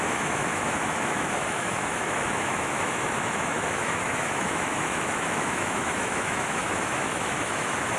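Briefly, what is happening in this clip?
MAN B&W auxiliary diesel generator engine running under load, a loud, steady, dense noise with no clear beat or pitch.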